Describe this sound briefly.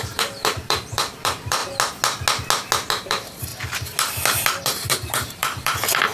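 Hand hammer striking a red-hot steel cleaver blade, forged from a chainsaw bar, on a small steel post anvil.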